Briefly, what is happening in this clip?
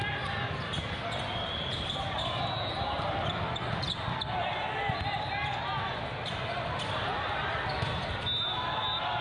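Echoing din of a large sports hall during volleyball play: many voices talking and calling out over one another, with sharp ball hits and short high squeaks from the courts.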